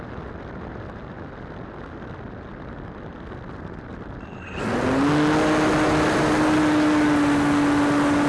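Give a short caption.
Wind rushing over a model plane's onboard camera as it flies with the motor throttled back.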